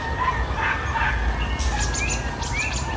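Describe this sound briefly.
Emerald dove cooing.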